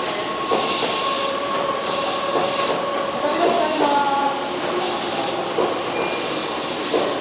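Keihan 6000 series electric train standing at a station platform, its onboard equipment giving a steady hum with several held tones, over the noise of the busy platform.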